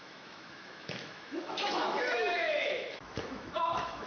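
Players shouting on an indoor futsal court: a sharp knock of the ball being kicked about a second in, then a long shouted call whose pitch glides up and down, and a second short call near the end.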